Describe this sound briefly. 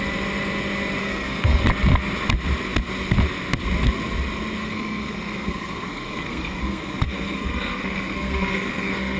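Race car engine running under load, heard from inside the stripped cabin; its pitch climbs slowly for a long stretch, dips briefly.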